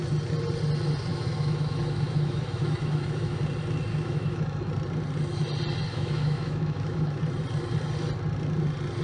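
Grizzly wood lathe running with a steady motor hum while a hand-held turning tool cuts the spinning wood blank, with a brighter hiss of cutting about five and a half seconds in.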